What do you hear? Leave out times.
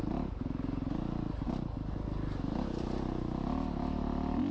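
Honda CRF450RX's 450cc single-cylinder four-stroke engine heard close up while trail riding, revving up and down as the throttle is worked.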